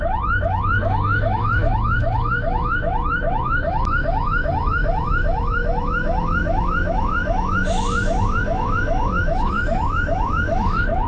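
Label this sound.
ambulance siren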